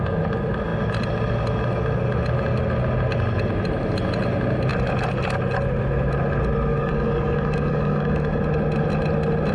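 Engine of the vehicle carrying the camera running steadily under road and wind noise, with scattered light clicks and rattles. The engine note rises a little about halfway through as it picks up speed.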